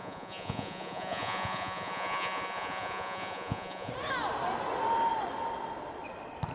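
Volleyball rally on an indoor court: the ball is struck with three sharp thumps and sneakers squeak on the floor. Near the end a referee's whistle blows one loud steady blast, ending the rally.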